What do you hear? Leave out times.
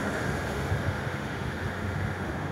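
Steady outdoor ambient noise, a soft low rumble with a hiss over it.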